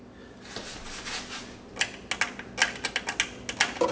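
Irregular light metallic clicks and clinks of a quarter-inch drive ratchet and sockets being handled. They are faint at first and get sharper and more frequent about two seconds in.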